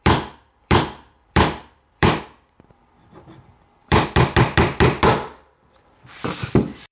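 Sharp knocks: five evenly spaced, about two-thirds of a second apart, then a quick run of about eight.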